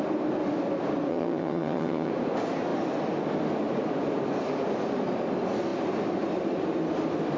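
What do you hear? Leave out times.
Moscow metro train pulling into the station, its motors whining in a long falling pitch as it brakes, over wheel and rail noise.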